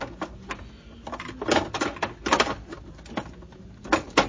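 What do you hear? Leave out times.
Plastic ice bucket of a Beko side-by-side refrigerator being pushed back into its compartment in the door: a series of plastic knocks and clunks.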